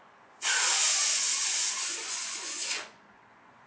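Breath blown onto a smartphone held to the lips: one steady, breathy hiss lasting about two and a half seconds, starting just after the beginning and stopping sharply.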